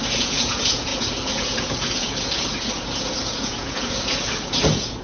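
Kitchen sink faucet running in a steady hiss while hands are washed under it; the water shuts off about four and a half seconds in.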